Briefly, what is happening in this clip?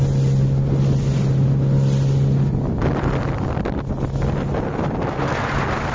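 Outboard motor pushing an inflatable boat across choppy water, a steady low drone.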